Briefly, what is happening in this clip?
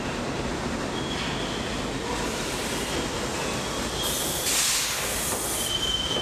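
A G train of R68 subway cars pulling into an underground station: a steady rumble of steel wheels on the rails, with brief high wheel squeals now and then.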